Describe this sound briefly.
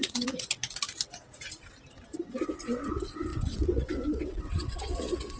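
Domestic pigeons cooing.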